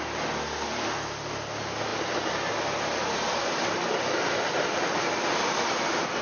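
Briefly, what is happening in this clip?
Metro-North electric multiple-unit commuter train pulling out of the station.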